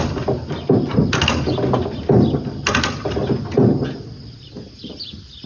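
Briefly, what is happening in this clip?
Tie-down chain rattling.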